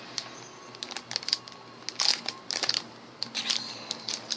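A small plastic candy packet being torn open and crinkled in the fingers: sharp crackling in three short spells about a second apart.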